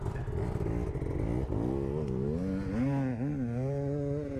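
Dirt bike engine revving up and down on a loose, sandy hill climb, its pitch rising and falling with the throttle from about one and a half seconds in. Under it runs the steady pulsing idle of another dirt bike close by.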